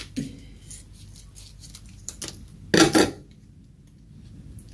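Scissors snipping open a plastic boba sachet with a few small, sharp cuts and crinkles. About three seconds in come two loud, sharp clacks close together, the loudest sounds.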